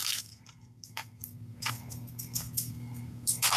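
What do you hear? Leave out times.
Crinkling, crackling plastic packaging on a Mini Brands toy capsule ball being picked and peeled open by hand, in irregular bursts that are busiest in the first two-thirds.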